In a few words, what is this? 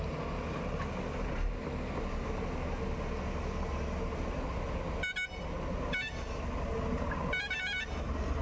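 excavator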